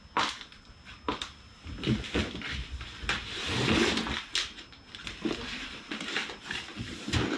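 Cardboard box being handled and opened: sharp taps and knocks, then irregular rustling and scraping of cardboard.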